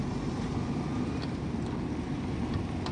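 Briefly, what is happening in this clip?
JCB 3DX backhoe loader's diesel engine running steadily as the backhoe arm digs and swings soil.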